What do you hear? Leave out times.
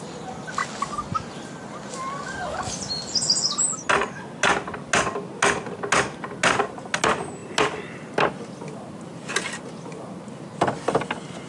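Hammer driving nails into wooden slats.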